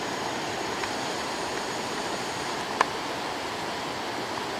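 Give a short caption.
Floodwater of a swollen river rushing past in a steady, even roar, with a few short clicks scattered through it.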